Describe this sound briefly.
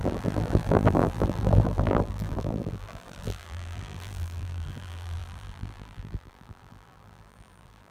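Gusts of wind buffeting an outdoor microphone as low rumbling.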